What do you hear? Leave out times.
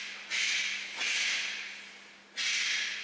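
A karate practitioner's sharp, hissing exhalations, one with each technique of a kata.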